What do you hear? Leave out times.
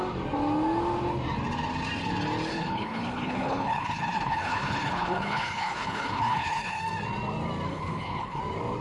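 Several drift cars sliding in tandem, their engines revving up and down over and over, with the tyres squealing and skidding throughout.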